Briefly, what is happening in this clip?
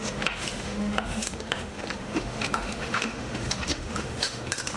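Close-miked utensil sounds: a metal fork and a wooden spoon clicking and scraping on a wooden board while canned sardines are broken up, with many short clicks throughout.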